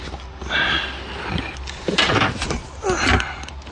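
Handling noises from hands working in a car's rear seat cushion and latch mechanism: rustling and scraping, with two sharp clicks about two seconds and three seconds in, the second the louder.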